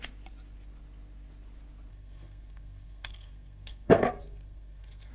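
Light handling sounds of a kitchen knife and potatoes at a table: a few faint sharp clicks, with one brief louder sliding pitched sound about three and a half seconds in.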